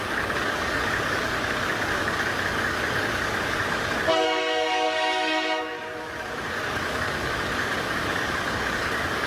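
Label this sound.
locomotive horn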